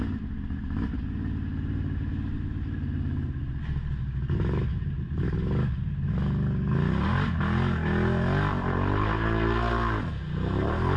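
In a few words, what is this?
ATV engine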